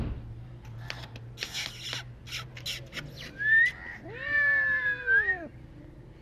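A ginger-and-white cat gives one long, drawn-out meow about three and a half seconds in, after a few faint clicks and taps.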